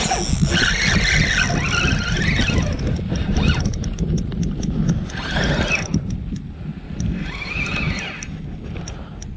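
Wind rumbling on the microphone while a spinning reel is cranked to bring in a largemouth bass. Short high squeaky whines come and go three times.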